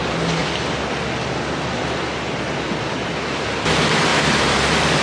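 Steady wash of sea waves with wind. About three and a half seconds in it turns abruptly louder and brighter.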